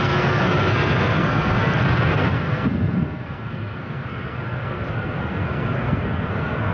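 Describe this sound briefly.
Four Progress D-18T turbofans of an Antonov An-124-100 Ruslan landing: a loud jet rumble with a steady high fan whine.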